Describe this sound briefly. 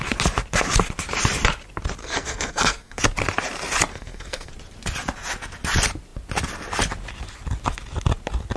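Hands rubbing and crinkling the stiff plastic leaves of an artificial plant close to the microphone: a continuous rustling full of small crackles.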